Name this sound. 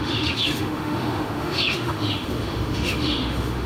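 bird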